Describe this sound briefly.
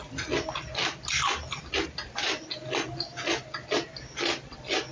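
Close-miked eating by hand.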